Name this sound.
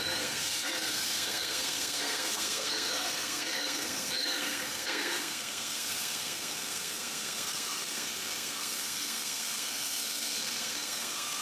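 steam locomotive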